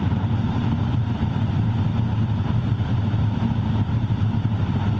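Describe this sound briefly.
Garrett TPE331-6 turboprop engine and propeller of a Grumman Ag Cat heard from inside the cockpit in flight: a loud steady drone dominated by a strong low hum, the uncomfortable resonance this airframe produces.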